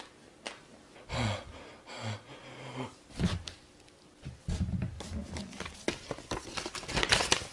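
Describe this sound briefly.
A man blowing out hard through pursed lips and breathing heavily, with a few short moans, his mouth burning from an extremely hot chili chip.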